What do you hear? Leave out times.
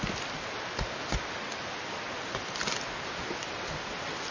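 Dry fir bark slab and forest debris crackling and snapping under a person's weight as they crawl in and shift onto a bark sleeping mat: a dozen or so irregular sharp clicks.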